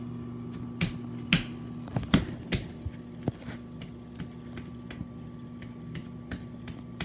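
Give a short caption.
Over-the-range microwave oven running with a steady low hum.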